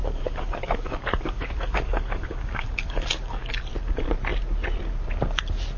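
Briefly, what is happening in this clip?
Close-miked eating sounds: biting into and chewing a crispy, crumb-coated fried piece of food, with sharp crunches and crackles at irregular intervals.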